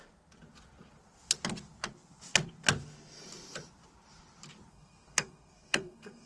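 Sharp clicks and light metallic knocks, about eight of them at uneven intervals, as a gloved hand works a butterfly spring clip onto the rubber steering rack boot (gaiter) of an inner track rod end.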